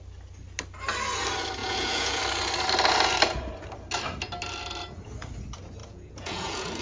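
A wooden screen door is pulled open with a rasping, scraping noise and swings shut with a clack about three seconds in; a shorter stretch of similar scraping comes near the end.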